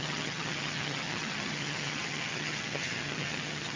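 Steady rushing of a mountain stream, an even hiss of running water with no breaks.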